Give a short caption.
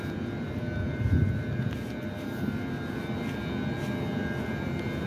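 Steady mechanical hum of a VR passenger train's onboard equipment.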